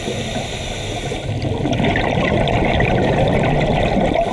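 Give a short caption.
Scuba diver breathing through a regulator underwater.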